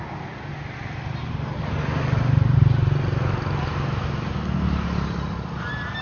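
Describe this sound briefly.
A flock of domestic geese honking and calling on the water. Several low rumbles swell up and fade over the top.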